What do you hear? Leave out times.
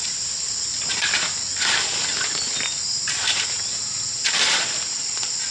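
Steady high-pitched insect chorus of crickets or cicadas.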